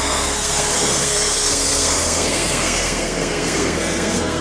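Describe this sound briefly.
Model jet turbine engine at high power as a radio-controlled scale jet makes its takeoff run and climbs away.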